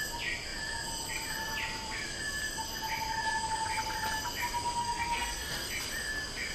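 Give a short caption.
Insects chirring steadily at a high pitch.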